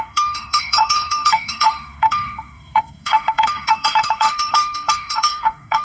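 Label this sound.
animal bell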